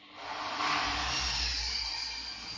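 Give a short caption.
Electric car polisher with a foam pad buffing paint.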